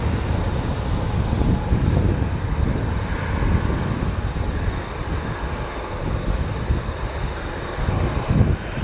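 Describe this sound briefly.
Boeing 737-800's CFM56-7B turbofan engines running on the runway.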